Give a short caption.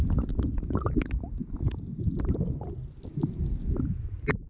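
Muffled underwater rumble of water moving over a camera housing as a freediver swims with fins.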